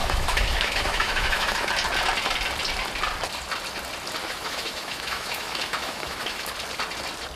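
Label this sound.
rain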